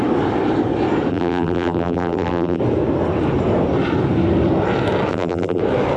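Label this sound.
jet engine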